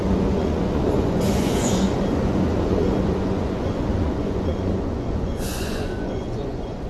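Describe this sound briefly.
Hong Kong Light Rail trains running through a level track crossing, two passing each other.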